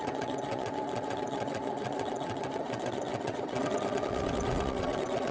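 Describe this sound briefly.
Singer Heavy Duty 6805 sewing machine stitching an overlock-type zigzag edge on cotton fabric.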